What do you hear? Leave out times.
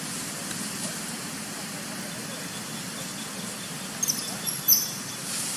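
Steady outdoor background noise.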